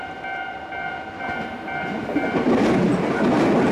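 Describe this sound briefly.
Japanese railway level-crossing alarm ringing with a steady repeated ding.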